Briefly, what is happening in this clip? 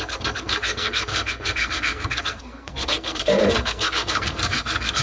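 A scratch-off lottery ticket being scratched in quick, repeated rasping strokes.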